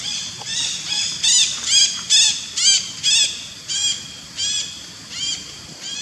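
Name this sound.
bird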